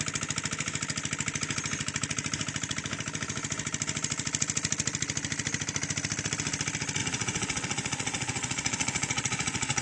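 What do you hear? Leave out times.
Engine of a two-wheeled hand tractor running steadily under load as it works a flooded rice paddy, with an even, unbroken firing pulse.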